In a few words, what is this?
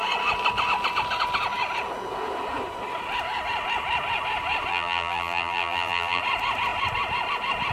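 RC car motor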